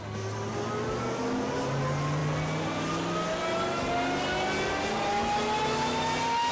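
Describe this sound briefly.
Supercharged 2008 Roush 427R Mustang V8 making a wide-open-throttle pull on a chassis dyno.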